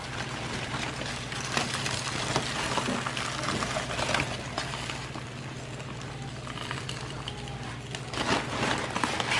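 Aluminium foil crinkling in irregular crackles as it is peeled back and lifted off a baking dish, over a steady low hum.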